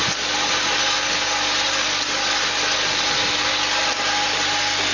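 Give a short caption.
Vibratory bowl feeders of a filling, plugging and capping machine running steadily: a constant loud mechanical buzz with caps rattling round the spiral tracks, and a steady hum underneath.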